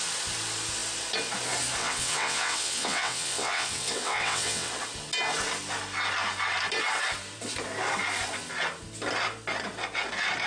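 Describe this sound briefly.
Hot roux and vegetables sizzling in a cast aluminum pot around a frozen block of shrimp stock, with a metal spoon stirring and scraping the pot bottom in many quick strokes.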